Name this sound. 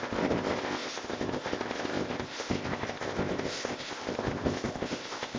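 fireworks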